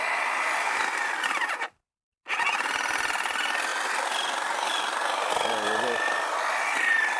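Electric hedge trimmer running steadily with its blades pushed down into a ground cover of English ivy, cutting the creeping vines; a steady high whine. The sound cuts out abruptly for about half a second a little after a second in, then carries on.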